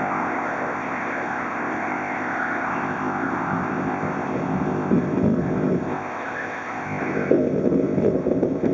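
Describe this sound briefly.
Jet engines of an Airbus A380-842, four Rolls-Royce Trent 900-series turbofans, running steadily on final approach.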